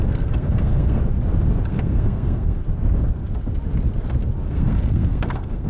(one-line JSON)
{"title": "Sniezka mountain - sleighs", "date": "2017-01-22 13:35:00", "description": "heavy wind knocking around a pair of sleighs. recorder stuck between them. gusts of wind and crackle of ice shards. (sony d50)", "latitude": "50.74", "longitude": "15.74", "altitude": "1592", "timezone": "GMT+1"}